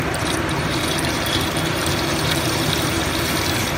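Windshield washer fluid pouring in a thin stream from a plastic jug into the washer reservoir's filler neck, a faint, steady trickle.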